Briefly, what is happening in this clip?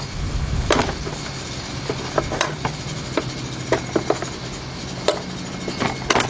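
Plastic pry tool levering at the clips of a car door mirror's plastic cover, giving irregular sharp clicks and snaps of plastic on plastic.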